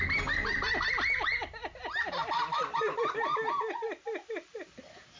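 Children laughing and giggling excitedly, a high voice at first and then lower ones joining in quick repeated giggles, dying away about four seconds in.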